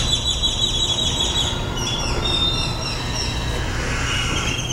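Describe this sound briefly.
Many birds calling at once: overlapping high trills and rapidly repeated chirps that layer over one another, with a low steady hum beneath.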